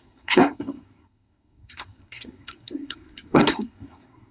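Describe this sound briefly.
Kittens scrabbling and bumping about in a cardboard shoebox: a scatter of short scratches and taps.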